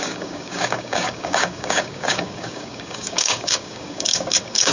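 A light bulb being screwed into the socket of a pull-chain ceiling fixture. Its screw base scrapes and grinds in the socket threads in a series of short strokes, louder toward the end.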